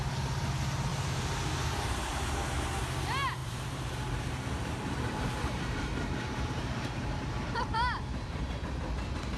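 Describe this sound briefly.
Freight train cars rolling past close by, a steady loud rumble of steel wheels on the rails.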